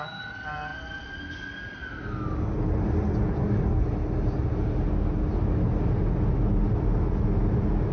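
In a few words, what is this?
siren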